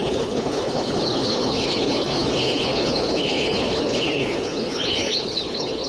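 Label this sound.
bird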